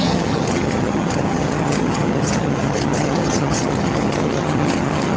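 Steady hum of road traffic on a busy multi-lane city road, cars passing continuously, with faint irregular ticks over it.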